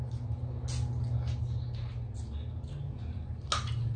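Eating and handling of seafood-boil crab legs and shells at a table: a few sharp clicks and cracks, the loudest one near the end, over a steady low hum.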